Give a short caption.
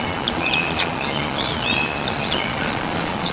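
Small birds chirping and singing in quick bursts throughout.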